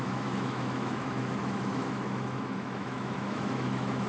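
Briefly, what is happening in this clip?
New Holland CSX7070 combine harvester running steadily under load while cutting and threshing wheat: a constant engine hum over a hiss of machinery. It grows gradually louder as the combine comes closer.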